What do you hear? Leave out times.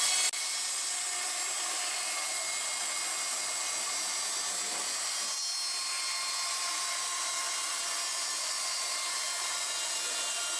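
Circa-1915 Hall and Brown No. 2 36-inch bandsaw resawing a 10-inch-wide board. After a few light knocks.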